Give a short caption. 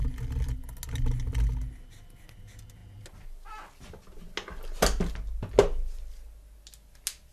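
Hex screws being worked out of the side of a metal amplifier chassis with a hex screwdriver.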